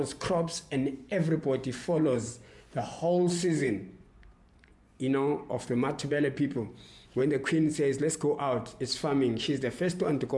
Amakhosi Cultural Centre, Makokoba, Bulawayo, Zimbabwe - Unknown heroes...
… going back in history, again hardly anyone knows the fascinating stories, Cont continues… such as these of women heroes …
29 October 2012